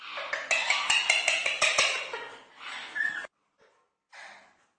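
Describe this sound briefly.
Indian ringneck parakeets making harsh, hissy chattering calls in bursts.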